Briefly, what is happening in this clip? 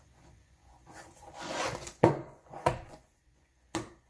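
Paper banknotes and a plastic cash envelope rustling and crinkling as the cash is handled and tucked away.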